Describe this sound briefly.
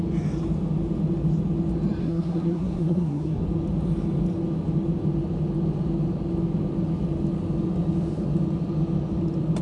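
Cabin noise of an Airbus A319 taxiing: the jet engines at taxi power give a steady hum over a low rumble, heard inside the cabin.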